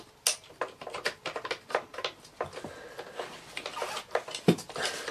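Irregular clicks and knocks of parts being handled and fitted together while a Hoover Senior upright vacuum cleaner's handle is reassembled onto its base.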